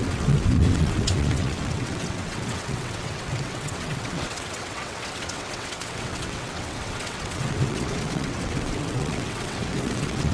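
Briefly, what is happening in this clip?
Thunderstorm: steady rain falling.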